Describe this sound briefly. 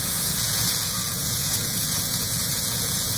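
Chicken, onion and garlic and sliced mushrooms sizzling as they sauté in a nonstick frying pan: a steady hiss over a low rumble.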